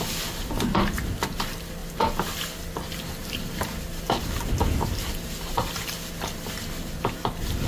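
A hand mixing oiled, spiced raw chicken slices in a ceramic bowl: soft wet squelches and irregular light clicks of meat and fingers against the bowl, the sharpest about half a second in.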